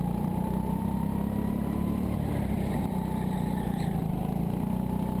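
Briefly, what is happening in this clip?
Go-kart engine heard from the driver's seat at racing speed, loud and continuous. Its pitch climbs slowly on the straights and drops briefly several times as the kart slows for corners.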